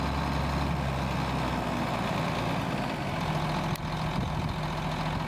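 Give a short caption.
John Deere 4840's turbocharged six-cylinder diesel engine running steadily at idle.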